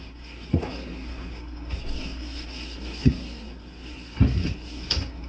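Hand scrubbing the inside corners of a refrigerator, a steady scratchy rubbing with a few light knocks against the fridge.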